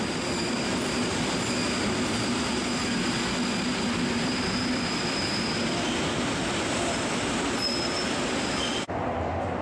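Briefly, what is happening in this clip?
Koleje Mazowieckie electric multiple unit running along the platform of an underground station, a loud steady rumble of wheels on rails.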